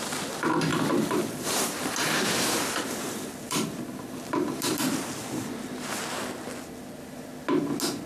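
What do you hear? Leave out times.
Hand socket wrenches, a small ratchet and a torque wrench, worked on a bolt through an aluminium fuselage tube: sharp metal clicks and clinks, mostly single.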